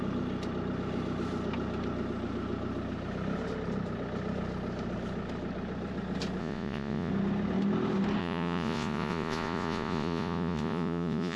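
Camper van engine running steadily, a low hum with a few faint clicks over it.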